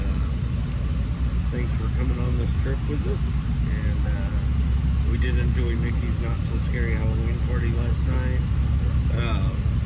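Steady low rumble of a coach bus's engine and tyres heard from inside the cabin while it drives along a highway.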